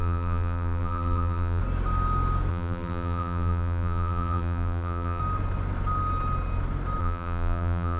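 Vehicle reversing alarm beeping a single steady tone about once a second, over the low steady running of a truck engine.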